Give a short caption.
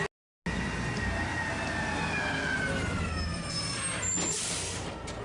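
Natural-gas Freightliner M2 garbage truck running, with its Amrep automated side-loader arm hydraulics whining up and down in pitch as the arm grabs, lifts and dumps a trash cart. Scattered clanks and knocks come from the cart and arm.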